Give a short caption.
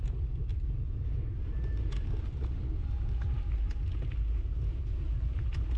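Mountain bike ridden over a rough trail: steady low wind rumble on the microphone, with frequent clicks and rattles from the bike jolting over bumps.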